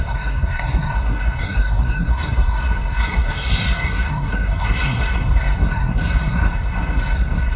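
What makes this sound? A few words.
freight train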